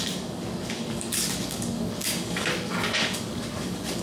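Sheets of paper rustling and crinkling as they are handled and rolled into cylinders, in four or five short, sharp bursts.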